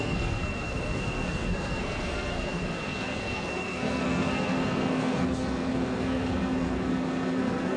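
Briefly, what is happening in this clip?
Vertical turning lathe cutting a large metal ring.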